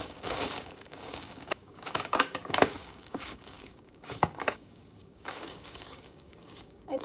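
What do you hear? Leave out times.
Thin plastic shopping bags and food packaging rustling and crinkling in uneven fits and starts as groceries are pulled out and handled.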